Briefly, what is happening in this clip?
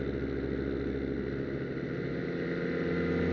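Miniplane paramotor's two-stroke engine running steadily in flight.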